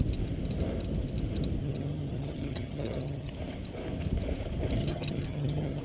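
Cross-country mountain bike rolling fast down a dirt singletrack: a steady rumble of tyres and wind on the bike-mounted camera, with scattered light ticks and rattles from the bike.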